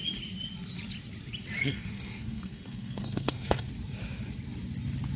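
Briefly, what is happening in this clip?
A goat being milked by hand: quick squirts of milk hitting a steel pot in an irregular patter.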